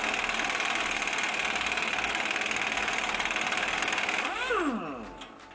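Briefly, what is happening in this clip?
BJC 1550 pneumatic impact wrench hammering on a nut.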